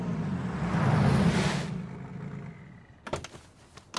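A car passing at speed: a swelling rush of engine and road noise that peaks about a second in and dies away over the next two seconds. A couple of short, sharp clicks near the end.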